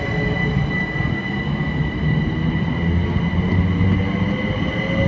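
GWR Class 387 electric multiple unit running past on the rails, with a steady high whine over the wheel noise and a lower motor whine rising in pitch near the end.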